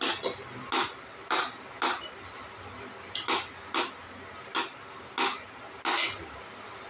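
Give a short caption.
Cutlery clinking against a dish during a meal.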